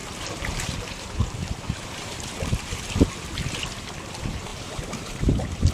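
Wind buffeting the microphone over water lapping and trickling, with irregular low thumps that come in a louder cluster near the end.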